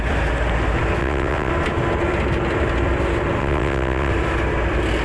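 Steady engine drone and road rumble heard inside a passenger vehicle's cabin, with a low steady hum running under it.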